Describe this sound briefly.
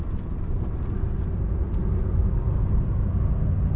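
Steady low engine and road rumble inside the cab of a Volvo truck on the move.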